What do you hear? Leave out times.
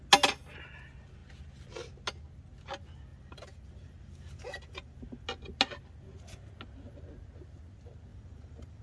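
Steel tire irons clinking and scraping against a steel tractor wheel rim while prying an old tire off it by hand.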